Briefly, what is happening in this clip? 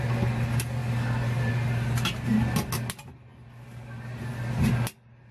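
A steady low hum with light clicks and taps of metal as the evaporator coil is pressed into its bracket.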